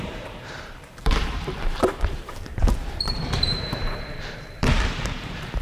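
Basketball bouncing on a wooden gym court, four separate irregular bounces, the third weaker than the rest. A faint thin high squeal runs between the last two bounces.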